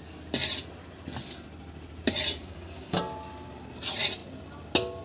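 A long-handled metal ladle scraping and stirring desiccated coconut roasting in ghee in a large iron kadhai: three long scraping sweeps, with two short ringing metal knocks against the pan between them.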